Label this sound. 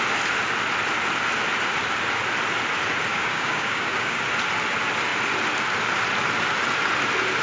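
rain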